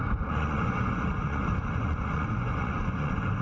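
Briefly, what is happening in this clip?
A vehicle engine running steadily at cruising speed, under a continuous rush of road and wind noise, picked up by an action camera mounted low on the moving vehicle.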